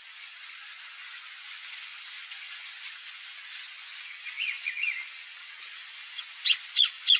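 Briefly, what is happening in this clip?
Greater thornbird singing.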